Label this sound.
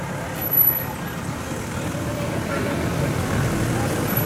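car engine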